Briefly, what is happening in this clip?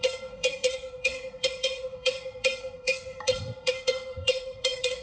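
Agogô bell struck with a wooden stick, playing the traditional candomblé de Angola rhythm.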